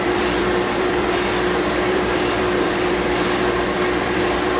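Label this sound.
spindle sander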